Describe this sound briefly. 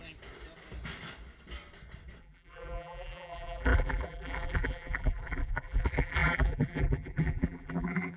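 Bottles, boxes and tools clattering and knocking as hands rummage through a plastic tool tray.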